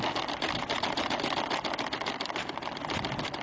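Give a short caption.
Wind rumbling over the microphone of a camera hanging under a rising weather balloon, with fast, irregular clicking and rattling from the payload throughout.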